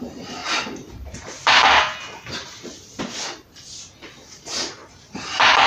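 Short, noisy rushes of movement from a wooden-staff drill, a few each second. The two loudest come about one and a half and five and a half seconds in, with softer ones between.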